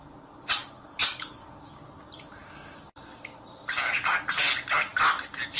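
Budgerigar talking in its high, scratchy mimicking voice, repeating a Turkish tongue twister ("karga karga gak dedi…"): two short syllables about a second in, then a quick run of syllables from about four seconds in.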